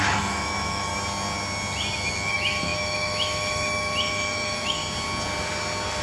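Electric lift mechanism of a remote-controlled pop-up BBQ unit humming steadily as the unit rises out of the deck.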